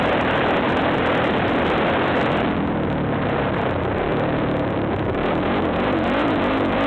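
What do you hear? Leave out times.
Quad bike engine running hard across rough ground, with heavy wind rush on the microphone.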